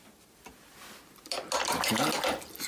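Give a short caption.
A paintbrush clinking and rattling against a hard pot or palette.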